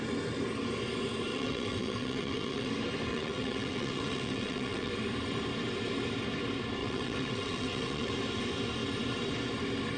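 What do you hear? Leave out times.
Butane torch flame hissing steadily.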